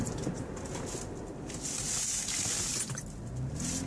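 Cabin noise of a 2015 Toyota 4Runner on the move: a steady low rumble of its V6 and the road, with a short rise of hiss about two seconds in.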